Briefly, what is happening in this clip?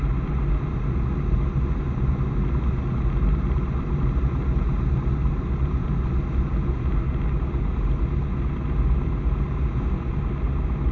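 Light single-engine airplane's piston engine and propeller running at reduced power on the landing approach, heard in the cabin with steady airflow noise.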